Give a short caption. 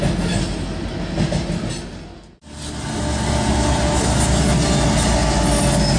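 Freight trains passing.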